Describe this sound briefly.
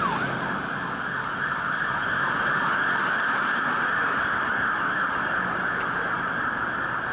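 Fire engine siren responding on an emergency call.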